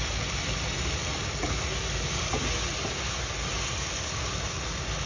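Tadka of onion, tomato, garlic and spices sizzling steadily in a metal kadhai, stirred with a spatula.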